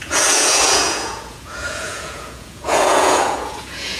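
A woman breathing hard from exertion: two long, forceful breaths, the first just after the start and the second about three seconds in.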